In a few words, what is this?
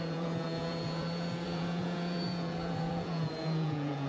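scooter engine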